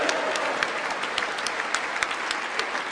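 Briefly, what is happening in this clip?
Sustained applause from a large audience.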